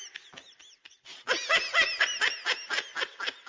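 Snickering laughter: a run of quick, high-pitched 'he-he' pulses that pauses briefly about half a second in, then carries on.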